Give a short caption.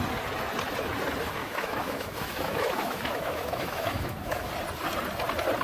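A plastic tarp rustling and crinkling as it is pulled off a car, with wind noise on the microphone.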